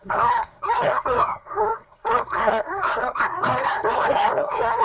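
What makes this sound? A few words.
hound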